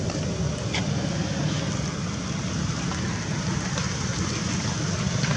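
Steady low outdoor rumble with a faint hiss over it and a few faint clicks.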